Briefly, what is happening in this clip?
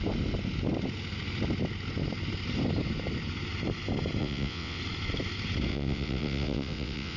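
Distant corn-harvesting machinery, a tractor-drawn harvester with a tractor running alongside, with engines running steadily. Wind buffets the microphone in irregular low rumbles.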